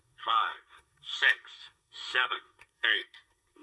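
A Toy Story 3 Buzz Lightyear talking toy phone answering key presses with short recorded voice clips, about one a second.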